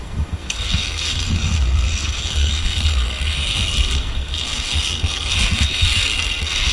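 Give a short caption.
Zipline trolley pulleys running along a steel cable.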